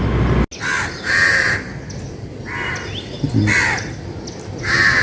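Crows cawing: about five harsh caws spaced a second or so apart.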